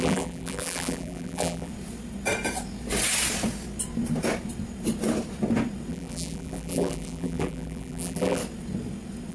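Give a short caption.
Kitchen utensils handled on a stainless steel counter: irregular clinks and knocks as metal bowls, a hand strainer and a metal lime squeezer are moved and set down on a stone molcajete.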